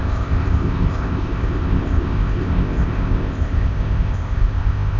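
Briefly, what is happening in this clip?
Steady low rumble of city traffic.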